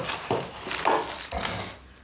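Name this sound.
plastic packaging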